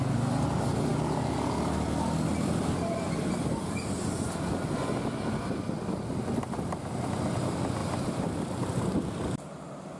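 Heavy trucks' diesel engines and road noise heard up close as a steady, loud din, with the wind and engine of a moving motorcycle mixed in. About nine seconds in it cuts off suddenly, leaving fainter, more distant traffic sound.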